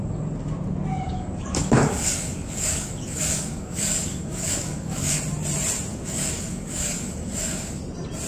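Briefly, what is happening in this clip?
Two sharp snaps of an Allawn Ahmar G1 horsebow being shot, the string slapping forward on release.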